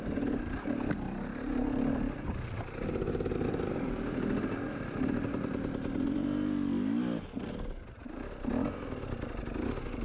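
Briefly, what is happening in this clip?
KTM enduro dirt bike's engine working at low speed up a rocky trail, the throttle opening and closing so the revs rise and fall again and again.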